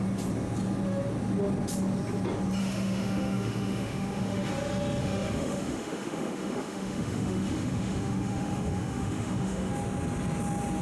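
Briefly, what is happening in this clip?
Metro Trains Melbourne electric suburban train moving along the platform: a steady electric traction hum with a held low tone and a higher whine.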